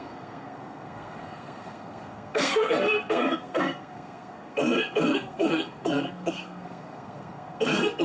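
A girl's loud barking cough in three fits: about four coughs, then about six, then two in quick succession.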